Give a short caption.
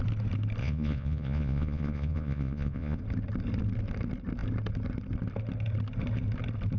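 Cyclocross bike riding fast over dirt and grass: steady wind buffeting and tyre rumble at the mounted camera, with scattered rattles and knocks from bumps.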